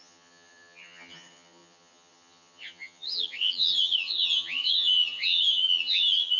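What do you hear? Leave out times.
Forest songbirds chirping and calling.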